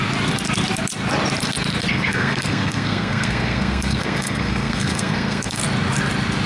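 Shells of cooked shrimp cracking and crackling as fingers peel them: irregular sharp clicks and snaps, the loudest about a second in, over a steady low hum.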